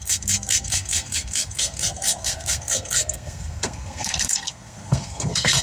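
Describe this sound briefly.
Steel tire irons clinking and clanking against a steel wheel rim as a tire is levered off by hand, with irregular metal knocks and a few dull thumps.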